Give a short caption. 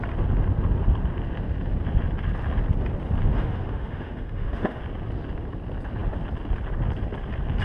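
Wind buffeting the helmet camera's microphone as a mountain bike rolls fast down a dirt singletrack, with tyre rumble and a few sharp clacks from the bike over bumps.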